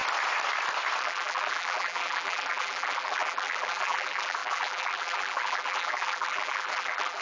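An audience applauding steadily: a dense patter of many hands clapping.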